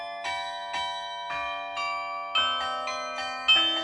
Pl. de la République, Bergues, France - Beffroi de Bergues
Beffroi de Bergues - Département du Nord
Maître carillonneur : Mr Jacques Martel